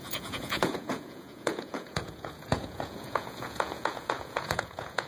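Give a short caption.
Aerial fireworks shells bursting in a display: sharp bangs at irregular intervals, often two or three in quick succession, with a low rumble lingering between them.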